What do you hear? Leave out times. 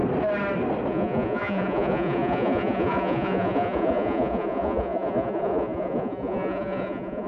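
Pacific Electric Red Car, an electric interurban railcar, running along the track with a steady rumble of wheels and motors.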